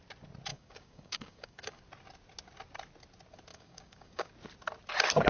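Light metallic clicks and small rattles of a graphics card and its metal fan bracket being handled while screws are fitted by hand, with a louder clatter near the end.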